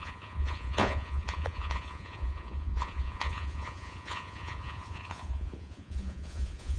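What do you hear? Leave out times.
Clicks and knocks of a plastic washing-machine gearbox housing and gears being handled and fitted together by hand, over a loud low rumble that comes and goes.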